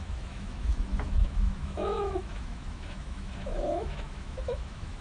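A cat giving a few faint, short mews, about two seconds in and again about four seconds in, between louder yowls.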